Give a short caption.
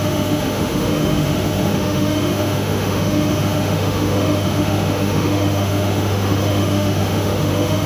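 Hotpoint WMA64 washing machine's new drive motor turning the drum in a wash tumble.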